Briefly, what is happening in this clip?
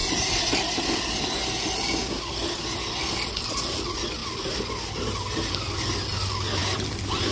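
Rubbing and handling noise on a phone's microphone as it is carried about.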